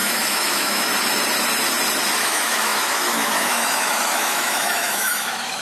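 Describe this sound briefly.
Circular saw (Uchiha UC 255, 900 W, fitted with a 60-tooth Bosch 7¼-inch blade) ripping lengthwise through a thick wooden beam.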